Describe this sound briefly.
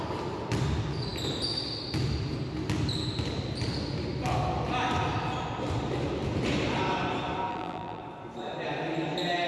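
A basketball is dribbled and bounces repeatedly on a gym floor during play, in a large echoing hall. Voices call out over it throughout.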